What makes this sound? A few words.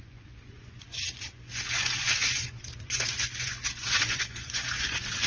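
paper wrapper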